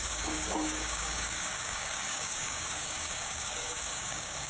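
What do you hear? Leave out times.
Rice-flour discs deep-frying in hot oil in a kadai make a steady sizzle.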